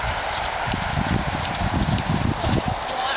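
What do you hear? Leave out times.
Horse hooves thudding on arena sand as the mare moves around the handler on a lead rope.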